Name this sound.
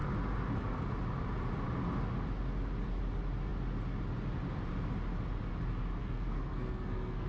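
car interior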